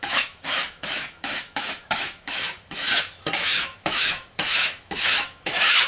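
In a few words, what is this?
drywall knife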